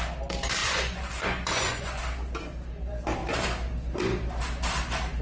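Steel spoon and chopsticks clinking against ceramic dishes: several sharp clinks, the loudest about three and a half seconds in, over a steady low hum.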